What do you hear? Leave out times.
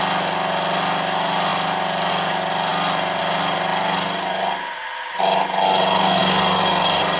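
Milling machine taking a skimming cut across the face of a small cylinder end plate with an end mill: a steady motor hum under a continuous cutting noise.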